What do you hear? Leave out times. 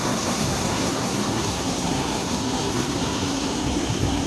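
River water falling and rushing over rocks in a small waterfall.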